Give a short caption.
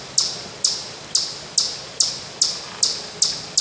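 Eastern chipmunk giving its repeated chip alarm call.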